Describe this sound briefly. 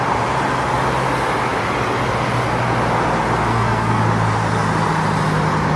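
City street traffic noise: a steady wash of passing motor vehicles and tyres on the road.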